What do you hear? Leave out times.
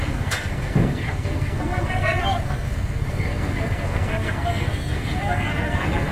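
A heavy vehicle engine running steadily under a crowd of people talking.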